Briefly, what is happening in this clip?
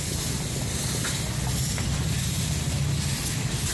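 Minneapolis steam traction engines running, with a steady hiss of venting steam over a low rumble.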